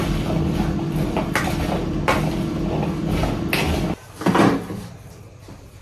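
A utensil clinks and scrapes against a bowl as gnocchi are tossed, about once every half second to second, over a steady low hum. A little past halfway it cuts to one louder clatter, typical of an air fryer basket being slid out, and then it goes quiet.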